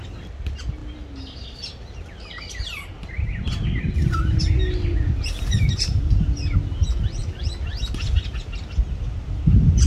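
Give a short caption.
Wild pigeons cooing, a series of low calls that each rise and fall, over the scattered high chirps of small birds.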